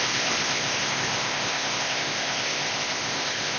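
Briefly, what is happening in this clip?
Heavy rain falling steadily on pavement, earth and a street: a dense, even hiss that keeps up without a break.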